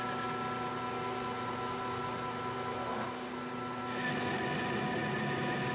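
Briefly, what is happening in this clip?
Metal lathe running at around 440 RPM, turning a cold-rolled steel bar with a carbide-insert tool: a steady motor-and-gear whine under the noise of the cut.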